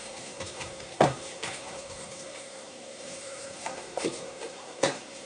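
Wooden rice paddle pressing and patting sushi rice flat in a wooden sushi tub: a few sharp taps, the loudest about a second in, over a faint steady hum.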